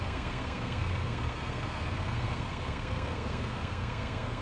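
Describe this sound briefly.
MXS aerobatic monoplane's piston engine and propeller, a steady distant drone from the aircraft flying overhead.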